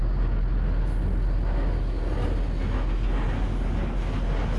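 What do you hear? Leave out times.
Class 69 diesel locomotive 69002, with its EMD 12-710 V12 two-stroke engine, slowly hauling a long train of yellow engineering flat wagons: a steady, loud low engine rumble over the continuous rolling of wagon wheels on the rails. High whining tones slide slowly up in pitch through the passing.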